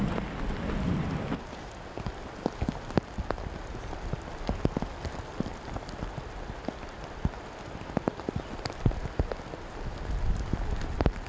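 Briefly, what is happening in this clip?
Rain falling on wet stone paving, a steady hiss with many sharp ticks of single drops.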